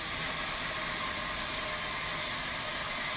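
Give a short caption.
Sawmill band saw running and ripping timber boards lengthwise: a steady, even noise with several high whining tones.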